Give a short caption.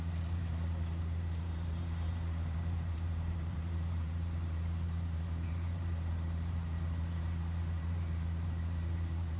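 Steady, loud low mechanical hum, like a motor or engine running.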